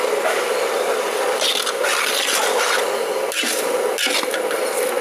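A long metal ladle stirring and scraping chopped vegetables coated in chilli powder around a large metal pot, in several scraping strokes over a steady low hum.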